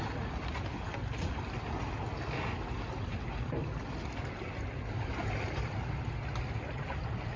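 Small boat moving across calm water: a steady low rumble with water swishing alongside, and two sharp knocks, one about a second in and one about three and a half seconds in.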